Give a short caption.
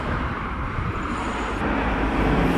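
Road traffic: a car approaching along the road.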